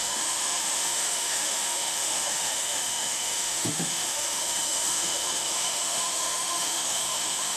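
Large sawmill band saw running and ripping lengthwise through a hardwood log: a steady, high-pitched whine from the blade cutting the wood.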